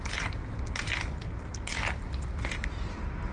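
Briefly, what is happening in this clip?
Metal spoon clinking and scraping against a bowl while stirring a wet, seasoned mixture of peeled fruit.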